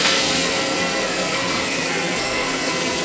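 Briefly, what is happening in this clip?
Steady workshop machinery noise.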